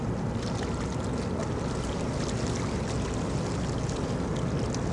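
Distant military helicopters, two tandem-rotor MH-47 Chinooks and an MH-60 Black Hawk, approaching in formation: a steady low rotor rumble.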